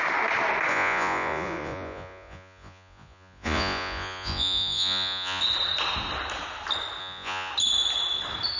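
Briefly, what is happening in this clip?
Table tennis rallies: the plastic ball clicks sharply off the bats and the table in quick runs, and shoes give short high squeaks on the wooden hall floor.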